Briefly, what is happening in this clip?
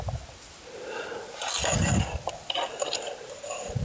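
A thin wire scraping and clicking along a wooden beehive's lower entrance as dead bees are raked out of it. Between the scrapes come a few short low vocal sounds from the person doing it.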